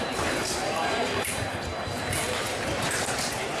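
Fencing bout in a large gym hall: a few sharp clicks of blade or foot contact, the loudest about one and a half seconds in, over a murmur of spectators' voices.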